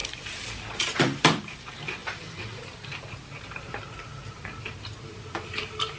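Two loud knocks on the tabletop about one and a half seconds in, then gulps from a glass mug of water and chewing, with small scattered clicks.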